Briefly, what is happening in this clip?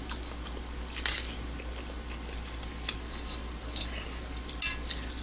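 Eating ramen noodles.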